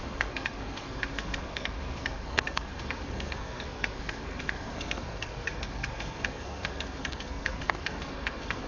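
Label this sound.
hard disk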